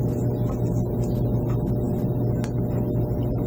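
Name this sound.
citrus press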